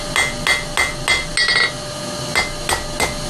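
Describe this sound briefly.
Hand hammer striking red-hot steel on an anvil while forging a carving chisel.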